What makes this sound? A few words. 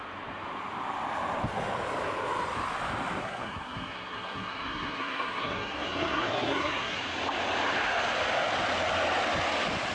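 turboprop airplane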